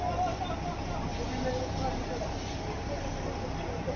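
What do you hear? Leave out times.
A steady low engine drone runs throughout, under scattered voices of people talking and calling out.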